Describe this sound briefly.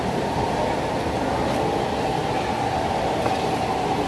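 Steady background noise of a mall food court.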